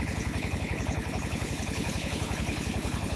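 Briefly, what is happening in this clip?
Single-cylinder stationary diesel engine running steadily at a constant pace, driving a sawmill band saw through a long flat belt.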